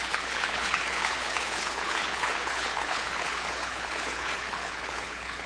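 A small audience applauding steadily, then slowly tapering off in the second half.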